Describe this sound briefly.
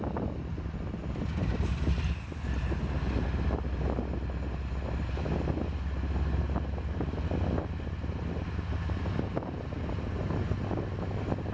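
Two GE Evolution-series diesel-electric freight locomotives pulling a long train away from a stop, their engines running under load with a low steady rumble.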